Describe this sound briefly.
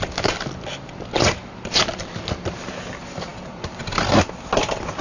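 A cardboard shipping box being opened: the packing tape is cut along its seams, with rough scraping of tape and cardboard. A few sharp knocks come as the box is handled and turned.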